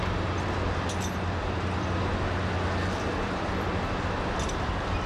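Heavy diesel construction machinery running steadily, a constant low drone, with a couple of faint clinks.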